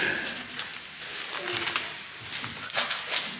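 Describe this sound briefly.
Voices talking quietly, broken by scattered knocks and thumps from cutting up a carcass on a work surface.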